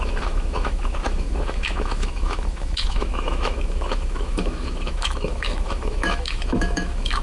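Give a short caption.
A person chewing and eating: many short wet mouth clicks and smacks, over a steady low hum.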